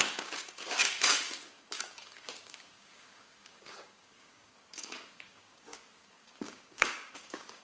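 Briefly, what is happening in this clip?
Shards of a plastic model kit car cracking and crunching under Timberland boots as they stomp and grind them into a board.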